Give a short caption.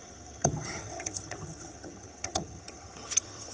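Lake water splashing and lapping right at the microphone, in irregular splashes.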